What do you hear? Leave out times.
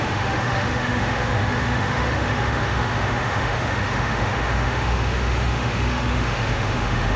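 Class 377 Electrostar electric multiple unit standing at the platform, its on-board equipment giving a steady hum with a faint high whine.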